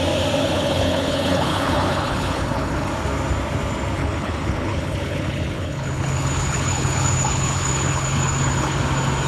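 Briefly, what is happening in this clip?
Heavy diesel earthmoving machinery running steadily, its engine note stepping up and down a few times as it works.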